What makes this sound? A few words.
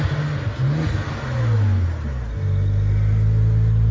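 car engine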